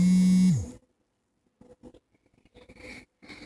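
A cat's low, drawn-out meow lasting about a second, rising, holding, then falling in pitch. Softer breathy sounds follow about two and a half seconds in.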